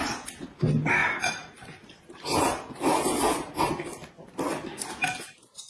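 Noodles being slurped and chewed at the table by two people, in a run of short, wet sucking bursts, with now and then a clink of chopsticks on a bowl.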